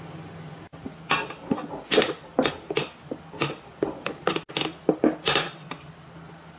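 Silicone spatula folding egg yolks into whipped egg whites in a stainless steel bowl: a quick, irregular run of about fifteen scraping strokes against the bowl, starting about a second in and stopping about five and a half seconds in.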